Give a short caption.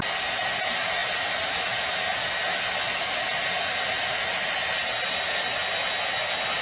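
Handheld hair dryer blowing steadily, a loud even rush of air with a faint high whine.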